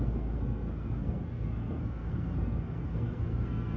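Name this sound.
airplane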